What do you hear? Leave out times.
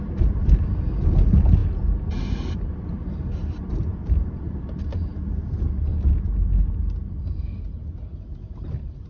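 Car cabin noise while driving.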